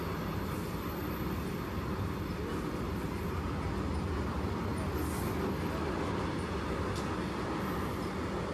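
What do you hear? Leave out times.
Loaded BOXN open freight wagons of a long goods train crossing a railway bridge overhead: a steady, unbroken running noise of steel wheels on the rails and bridge.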